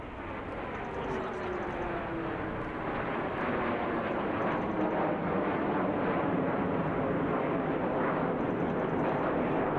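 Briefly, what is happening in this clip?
Jet noise from a formation of CT-114 Tutor trainers, each powered by a single J85 turbojet.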